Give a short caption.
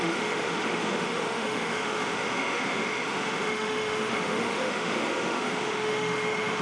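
Hoover WindTunnel upright vacuum cleaner running steadily while it is pushed over carpet: an even rush of air with a steady high whine from the motor.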